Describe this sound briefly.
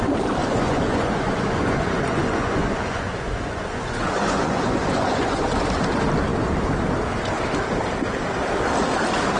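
Sea waves washing and breaking on a rocky shore in slow surges, with wind buffeting the microphone.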